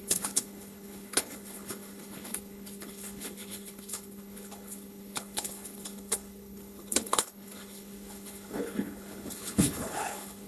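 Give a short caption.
Thin latex gloves being pulled onto the hands, with irregular rubbery rustles and short snaps, over a steady low electrical hum.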